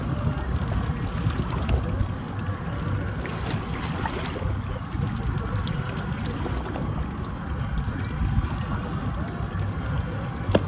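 Wind rumbling on the microphone and water lapping against a boat at sea, a steady, fluctuating noise, with one sharp click near the end.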